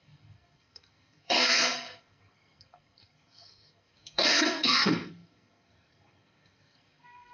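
A person coughs: one cough, then a double cough about three seconds later.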